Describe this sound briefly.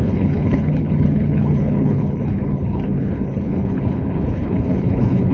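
Cabin noise of an Airbus A320neo at takeoff power, accelerating down the runway and lifting off: a steady, loud low rumble with a thin steady whine over it.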